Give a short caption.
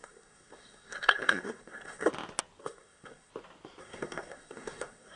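Hands handling a cardboard shipping box, picking and scraping at its tape: scattered taps, scrapes and rustles.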